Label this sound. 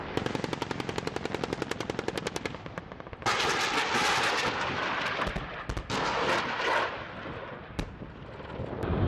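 helicopter cannon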